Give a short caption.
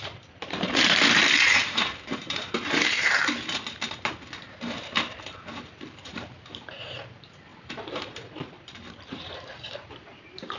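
Crisp fried papad crushed by hand over a steel plate.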